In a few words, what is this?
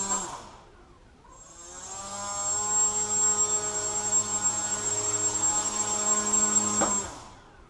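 propeller motor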